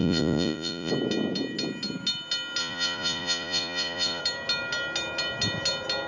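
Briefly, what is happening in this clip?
Railroad grade-crossing warning bell ringing in fast, even strokes as the crossing gates come down, signalling an approaching train.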